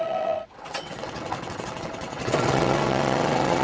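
A small portable petrol generator: after a second or so of irregular clicks and rattles, its engine starts about two and a half seconds in and runs at a steady speed. A brief steady tone at the very start cuts off suddenly.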